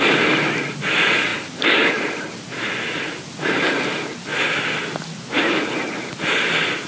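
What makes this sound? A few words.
breathing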